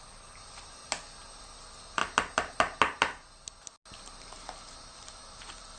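Metal spoon knocking against the bowl while a dressed salad is stirred: one click, then a quick run of about six sharp clicks around the middle.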